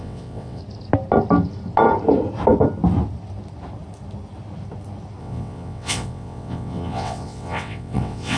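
Kitchenware being handled beside a stove: a tawa and a ceramic plate clattering and clinking. A quick cluster of knocks and clinks comes between about one and three seconds in, and a few lighter knocks follow later.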